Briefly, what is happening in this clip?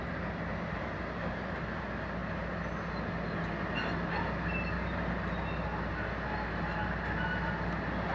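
Class 56 diesel-electric locomotive's engine running with a steady low hum.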